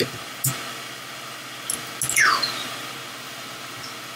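Computer mouse clicking, two sharp clicks within the first second and a fainter one near two seconds, with a short falling squeak a little over two seconds in.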